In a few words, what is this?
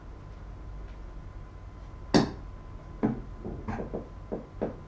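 office chair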